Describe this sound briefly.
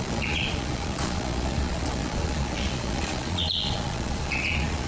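Ducklings peeping: about five short, high cheeps scattered through.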